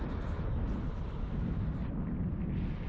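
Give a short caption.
Steady low rumble of wind buffeting the microphone on a moving vehicle, with road noise underneath.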